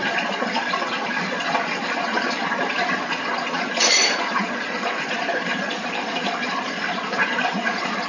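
Bosch SHE4AP02UC dishwasher drain pump running steadily and pumping out a full sump of water, without starting and stopping: it pumps properly now that the small drain part is seated correctly. A single sharp knock sounds about four seconds in.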